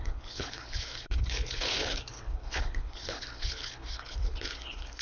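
Bubble wrap crinkling and crackling as it is handled and pulled off a small box, with a longer tearing rasp about one and a half seconds in.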